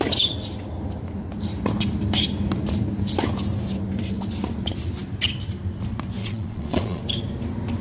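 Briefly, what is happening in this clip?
Tennis serve and rally on a hard court.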